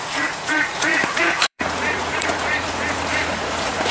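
Four short honking animal calls, each brief and on a similar pitch, in the first second and a half. After a sudden cut, a low steady hum with faint outdoor background.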